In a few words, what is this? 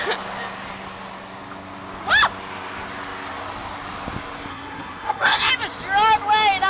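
human voice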